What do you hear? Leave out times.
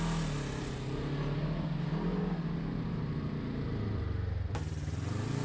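Off-road side-by-side buggy engine heard from inside its cab, revving up and falling back again and again as it drives over rough sandy ground.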